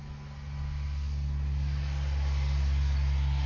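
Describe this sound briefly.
A golf-cart-type vehicle driving past.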